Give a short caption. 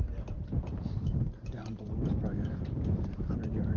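Wind rumbling on the microphone on an exposed mountainside.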